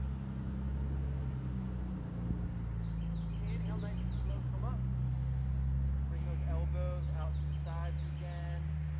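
A motor engine running steadily with a low hum, which cuts off suddenly near the end.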